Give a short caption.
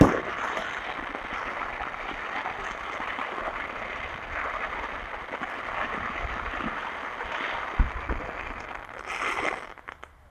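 Aerial fireworks shells bursting.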